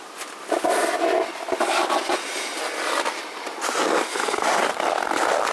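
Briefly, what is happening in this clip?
Footsteps crunching in dry, frozen snow, an irregular run of crunches.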